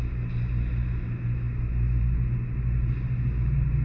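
A steady low hum that holds evenly.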